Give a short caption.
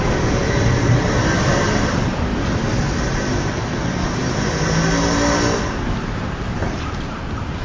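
Busy street traffic.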